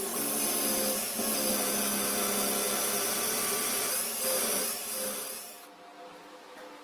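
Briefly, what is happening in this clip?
Cordless drill with a twist bit boring into a laminated plywood block.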